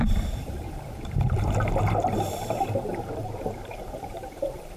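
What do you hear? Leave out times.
Scuba diver breathing through an open-circuit regulator, heard underwater through a camera housing.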